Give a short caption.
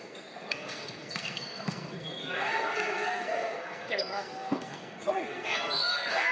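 Volleyball being played on a hardwood gym floor: sharp smacks of the ball on serves and hits, and short high squeaks of sneakers on the hardwood. Under them runs constant chatter and calls from players and spectators, echoing in the large hall.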